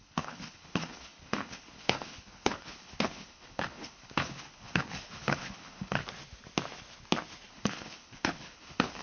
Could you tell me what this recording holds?
Sound effects > Human sounds and actions
Footsteps, Slow Walk to Run
The Sound of Footsteps on a Wood, Laminate Floor, going from a Slow Walk to a Light Run. Recorded with a ZOOM H6 and a Sennheiser MKE 600 Shotgun Microphone. Go Create!!!
footsteps, running